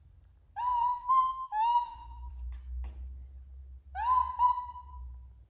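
Newborn baby monkey giving high, clear coo calls, each sliding up and then holding steady. There are three in quick succession about half a second in, then two more near the end: the infant calling for its mother.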